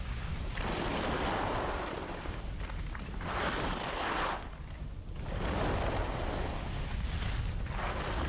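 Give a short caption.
Wind buffeting the microphone on a downhill ski run.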